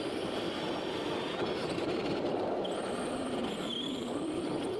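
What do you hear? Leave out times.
Onboard sound of a Torment RC short course truck driving over rough asphalt: a steady rush of tyre and road noise with a wavering motor drone, and short rising whines each time it speeds up.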